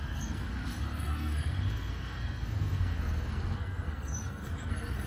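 Road traffic: a steady low rumble of vehicles' engines and tyres.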